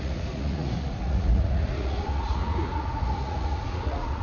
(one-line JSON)
{"title": "völklingen, völklinger hütte, ferrodrom", "description": "ehemaliges Eisenverhüttungswerk, nun weltkulturerbe, hier klänge der elemente nachgebildet im science center ferrodrom\nsoundmap d: social ambiences/ listen to the people - in & outdoor nearfield recordings", "latitude": "49.25", "longitude": "6.84", "altitude": "201", "timezone": "GMT+1"}